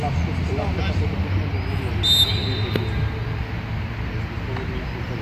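Outdoor football pitch ambience: a steady low rumble of distant traffic under faint distant shouts of players. A short, high whistle sounds about two seconds in, and a ball is kicked with sharp knocks twice.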